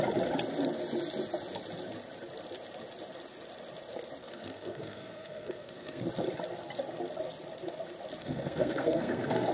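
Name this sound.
scuba bubbles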